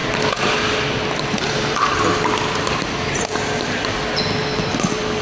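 Pickleball paddles striking a hard plastic ball, sharp pops from the rally and neighbouring courts, echoing in a large sports hall over a steady faint hum. A couple of short high squeaks come about three and a half and four and a half seconds in.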